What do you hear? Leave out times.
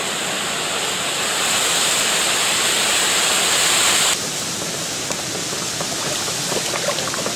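Steady wind and choppy lake water lapping, heard as an even rushing hiss.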